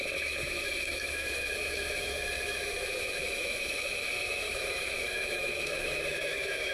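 Steady underwater noise recorded by a camera in its housing: a low hum with several steady tones above it and a few faint clicks.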